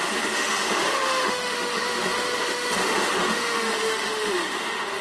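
A car's engine and road noise from inside the cabin, played back sped up about eight times, so it becomes a steady high whine. The whine slowly falls in pitch and drops further near the end as the car slows.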